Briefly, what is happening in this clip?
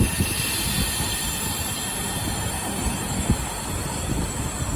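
V set double-deck electric train moving off and pulling away: a low rumble with scattered knocks from the wheels on the rails, slowly growing quieter.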